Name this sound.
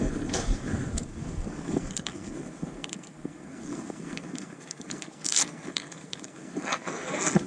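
fishing rod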